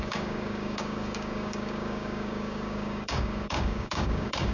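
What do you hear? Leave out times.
Hammer blows on a chisel driven into the wooden hull planking of an old boat to knock the planks out: sharp strikes in irregular bursts of several blows with pauses between. A steady low hum runs underneath.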